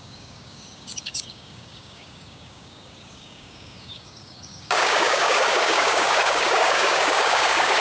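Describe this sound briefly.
Outdoor nature sound in three cuts: faint background with scattered bird chirps.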